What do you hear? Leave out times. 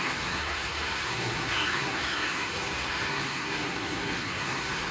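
A cat meowing.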